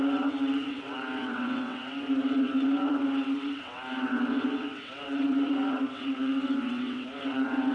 Ban Na Tin (Krabi Province) - Toads and Frogs singing during the night
During the night in the small village of Ban Na Tin (Krabi Province), after the rain, toads and frogs are happy and singing.
Recorded by an ORTF Setup Schoeps CCM4x2 in a Cinela Windscreen
Recorder Sound Devices 633
GPS: 8.0651833, 98.8099667
Sound Ref: TH-181015T03
อ.เมือง Krabi, Thailand